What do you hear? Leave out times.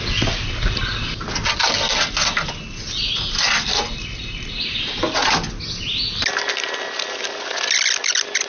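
Scattered clicks, taps and scrapes of metal and glass as window panes and their retaining strips are worked out of the rusty steel cab door of a 1960s Galion road grader, with birds chirping in the background.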